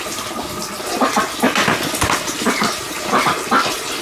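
Kitchen knife slicing raw pork on a wooden chopping board, the blade knocking on the board in light, irregular taps that start about a second in.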